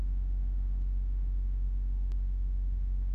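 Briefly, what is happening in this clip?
A steady low hum with a faint buzz above it, unchanging throughout, and a few faint light clicks.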